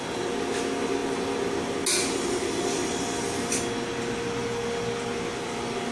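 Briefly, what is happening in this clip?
Steady machine hum of laboratory equipment.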